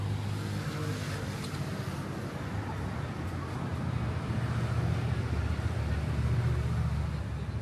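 Street traffic: a steady low rumble of vehicle engines, growing a little louder about halfway through.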